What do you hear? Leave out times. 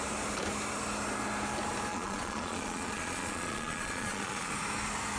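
Yonnder R1 robot vacuum running.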